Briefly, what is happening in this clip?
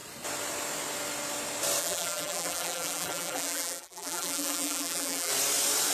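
Tyre-retreading workshop machinery running with a steady noise, broken by several short bursts of loud hissing.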